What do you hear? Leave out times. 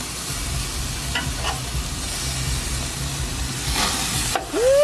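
Steaks sizzling on the grates of a gas grill.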